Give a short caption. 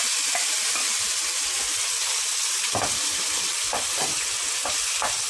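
Freshly added chicken pieces sizzling in hot oil with ginger-garlic paste and curry leaves in a frying pan, a steady hiss.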